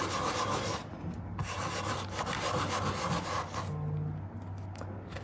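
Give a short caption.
Stamping polish being scraped across a metal nail-stamping plate with a scraper: two long scraping passes.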